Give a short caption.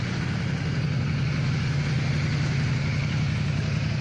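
A large motorcycle engine idling with an even, fast pulsing beat, getting gradually louder.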